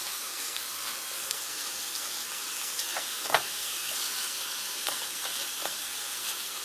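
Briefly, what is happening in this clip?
Raw meatloaf mixture sizzling in a preheated cast iron frying pan while hands press and pat it flat.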